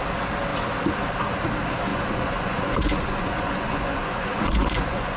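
Hands handling a small brass model engine that is not running: three sharp double clicks, each with a dull thump, near the start, about two and a half seconds in and about four and a half seconds in, over a faint steady hum.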